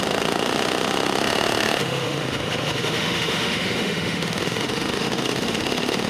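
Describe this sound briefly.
Racing ride-on lawn mower engine running hard. The revs climb and fall back again and again, dropping sharply several times.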